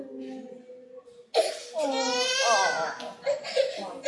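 Toddler crying, breaking into a loud, high-pitched wail about halfway through.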